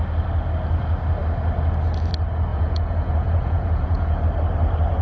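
Diesel locomotive engine running steadily as the train approaches: a low rumble with a steady drone over it. Two brief high chirps sound about two and three seconds in.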